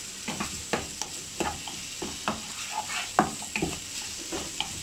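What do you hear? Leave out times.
Slotted wooden spatula stirring a thick onion-tomato masala in a kadai, with irregular knocks and scrapes against the pan, over a steady sizzle of the masala frying in oil.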